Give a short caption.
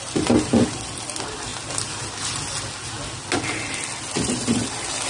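Sauce-basted chicken sizzling steadily on the wire rack of an electric grill.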